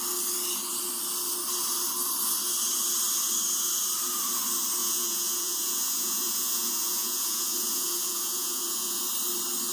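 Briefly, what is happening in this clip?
Electric surgical micromotor with a contra-angle handpiece running steadily as its bur cuts bone around an impacted lower third molar.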